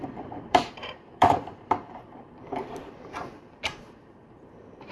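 LEGO plastic pieces being handled and pressed together: a string of about seven sharp little clicks and taps, the loudest in the first second and a half.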